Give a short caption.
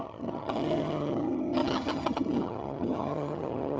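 Dirt bike engine revving up and down again and again.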